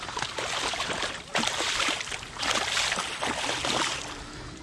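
A large catfish thrashing and splashing in shallow water at the line's end as it is pulled in, in irregular bursts that are loudest between about one and a half and four seconds in.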